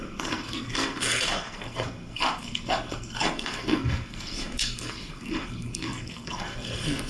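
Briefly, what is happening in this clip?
Close-up eating sounds: irregular wet smacks, clicks and chewing as pork trotters and dal with rice are eaten by hand, with a few longer slurping bursts.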